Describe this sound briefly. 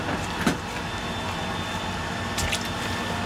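Raw thin-sliced potatoes being tipped into a stainless steel tray and moved about by gloved hands.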